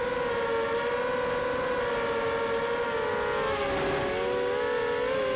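Brushless motors and propellers of a 230-size FPV racing quadcopter whining, heard from on board: several close tones at slightly different pitches. About three and a half seconds in they dip and waver as the throttle changes during a hard bank, then settle again.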